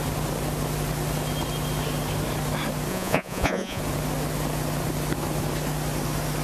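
A steady hiss with a low, even hum beneath it. It cuts out briefly with a couple of clicks about three and a half seconds in.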